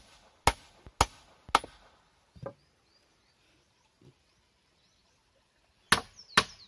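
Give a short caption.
Hammer driving nails into a wooden pole crossbar on a log post.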